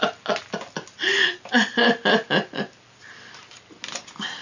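Low, murmured speech for the first few seconds, then quieter handling of tarot cards with a few faint light clicks.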